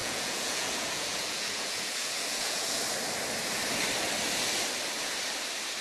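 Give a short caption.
Small Baltic Sea waves breaking and washing up onto a sand and pebble shore.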